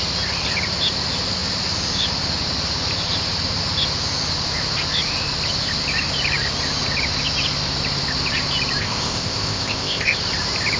Taomi Ln., Puli Township, Taiwan - Early morning
Early morning, Bird calls
Zoom H2n MS+XY